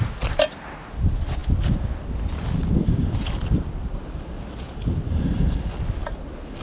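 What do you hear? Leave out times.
Footsteps through dry leaf litter while walking uphill, with irregular low rumbling thumps from the body-worn camera rubbing on a jacket and wind on the microphone.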